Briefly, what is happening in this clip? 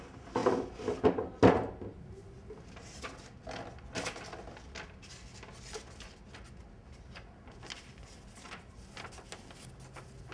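A wooden bedside-table drawer knocked and pulled open.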